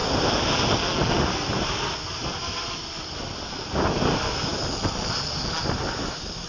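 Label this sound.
wind and quadcopter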